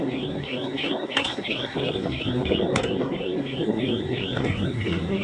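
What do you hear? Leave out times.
Heavy diesel dump truck engines running.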